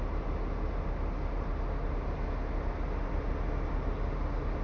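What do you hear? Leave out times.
Large drum wood chipper driven by a 520 hp Volvo TAD1242 diesel engine, running steadily with a constant low drone.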